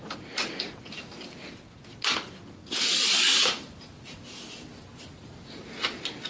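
Zeikos tripod being handled: a few sharp clicks and knocks, then a brief scraping hiss just past two and a half seconds in, and light clicks near the end.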